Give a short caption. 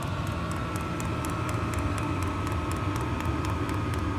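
VEVOR 8 kW diesel air heater running just after lighting on its first start without priming, the fuel having reached the burner.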